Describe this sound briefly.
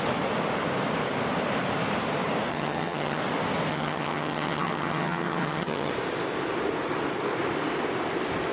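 Ocean surf breaking and washing over the rocky shoreline, a continuous rush of moving water.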